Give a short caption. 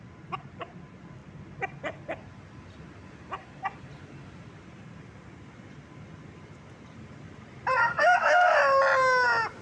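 A Bangkok gamecock rooster clucking in short scattered groups.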